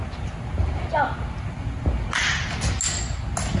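Low steady rumble of a large hall with brief, quiet speech. Two sharp clicks come a little under a second apart, just past halfway through; the first is the louder.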